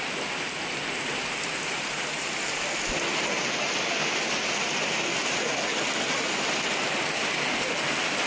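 Steady rain falling, an even dense hiss of drops on grass and paving. It gets a little louder about three seconds in.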